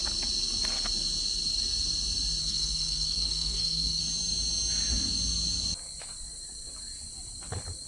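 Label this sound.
insects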